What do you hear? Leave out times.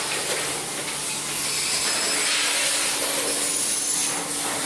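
Automatic snack packaging line running: a multihead weigher feeding a vertical form-fill-seal bagging machine.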